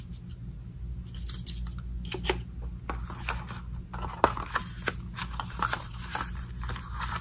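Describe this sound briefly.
Packaging being torn and handled: tearing and rustling.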